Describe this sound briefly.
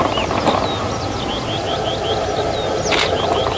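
Background birdsong: many quick chirps and trills, with a few short sharp clicks and a faint steady low hum beneath.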